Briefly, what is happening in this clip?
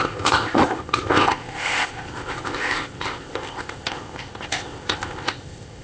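Hand tools and small parts clicking and tapping while the rear fender and tail light of a Honda CRF450RL are worked on: a few scattered clicks.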